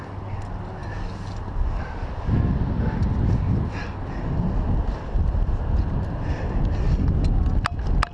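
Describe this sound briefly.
Rumbling, scuffing noise of a head-mounted camera and a climber's body and shoes rubbing against granite while jamming up a crack, with scattered sharp clicks of climbing gear.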